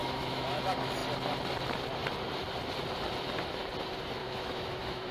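Steady wind rush and road noise from a Honda Gold Wing motorcycle riding at highway speed, with the engine's faint hum underneath.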